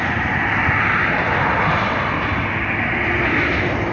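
Heavy demolition machinery running steadily, a diesel engine working without any distinct crashes or impacts.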